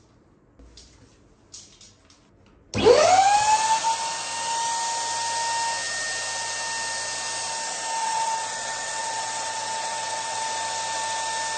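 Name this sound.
balloon pump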